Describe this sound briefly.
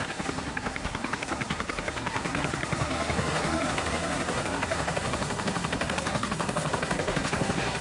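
Helicopter rotor blades chopping rapidly and steadily.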